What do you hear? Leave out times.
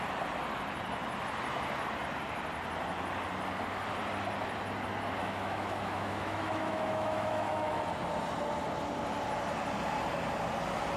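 Steady road traffic noise of cars and trucks driving through.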